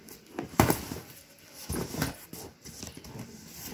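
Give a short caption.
Cardboard shipping box being handled and turned over, with rubbing and scraping of the cardboard and a few knocks.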